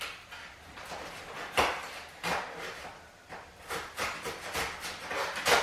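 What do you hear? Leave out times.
A large cardboard refrigerator carton being worked open by hand at its top flaps: a run of scraping, tearing and knocking cardboard.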